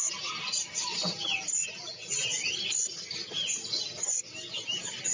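Many small caged songbirds chirping and calling together: short, very high chirps repeating irregularly over quicker rising-and-falling notes. There is one soft knock a little under one and a half seconds in.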